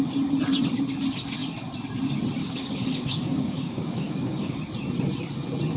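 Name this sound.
birds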